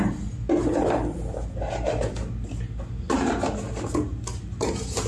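Razor packaging boxes being handled and put away: irregular rubbing and sliding of boxes against each other, with a few bumps as they are set down.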